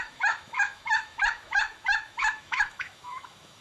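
Poultry calling in an evenly spaced series of short, loud calls, about three a second, that stops about three seconds in.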